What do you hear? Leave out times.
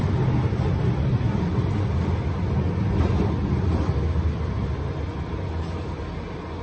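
1972 Stock Bakerloo line tube train running, heard from inside the carriage.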